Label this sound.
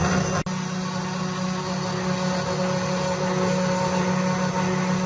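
CNC router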